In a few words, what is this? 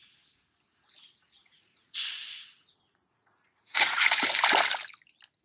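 fish splash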